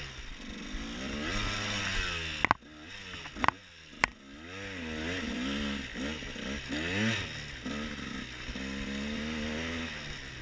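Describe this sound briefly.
Dirt bike engine revving up and falling back again and again as it is ridden.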